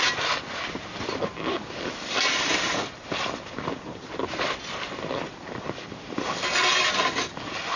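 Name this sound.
snow shovel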